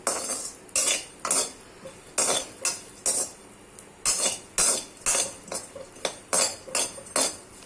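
Perforated metal ladle scraping and knocking against a metal kadai while chopped coconut is dry-roasted, in quick strokes about two a second.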